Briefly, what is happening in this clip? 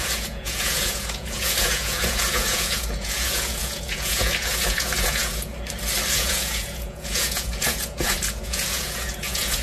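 Wooden spoon stirring a thick mixture of oats, seeds and nuts in a bowl.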